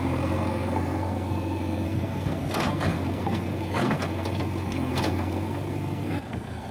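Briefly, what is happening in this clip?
JCB 3DX backhoe loader's diesel engine running steadily while it loads soil into a tractor trolley, with several sharp knocks as the bucket and clods of earth strike the metal trolley.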